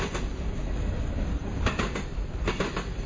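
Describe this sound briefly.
Freight cars rolling past close by: a steady low rumble of steel wheels on rail, broken by frequent sharp, irregular clacks and bangs from the wheels and couplers.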